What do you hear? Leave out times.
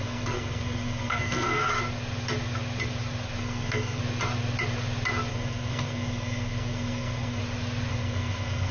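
Metal slotted spatula scraping and tapping against a non-stick frying pan in short, irregular strokes, stirring whole spices frying in oil, over a steady low hum.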